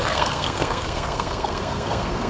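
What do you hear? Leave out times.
Steady rush and trickle of flowing river water, with a few small splashes or clicks.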